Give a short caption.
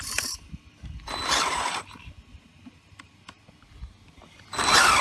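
Brushless electric motor and drivetrain of a Maverick Strada SC RC short course truck whining at high revs, its rear wheels spinning in place on loose gravel while the front wheels are locked for a burnout.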